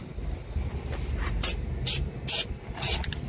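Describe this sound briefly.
Aerosol can of black spray paint sprayed in many short hissing bursts.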